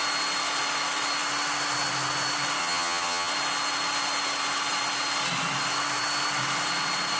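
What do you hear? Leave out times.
Hand-held power drill boring into the brass barrel of a Honda GL1000 steering stem lock.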